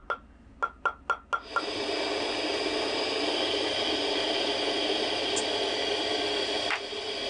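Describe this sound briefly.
About seven quick clicks.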